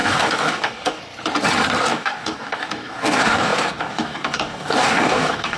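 Recoil starter of a small two-stroke portable generator engine pulled about four times, each pull a short whirring rattle, turning the engine over. The engine, stiff from being stuck, has no fuel yet, so it does not fire: the pulls work oil just put in the cylinder past the piston rings.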